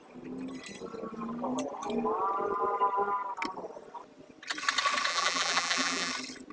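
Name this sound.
sewing machine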